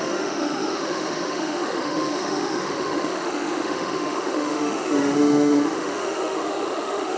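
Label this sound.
robot vacuum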